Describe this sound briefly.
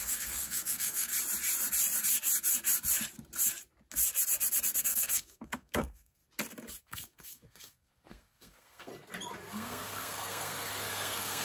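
Hand sanding of filler on a fiberglass model-glider fuselage with a sanding block.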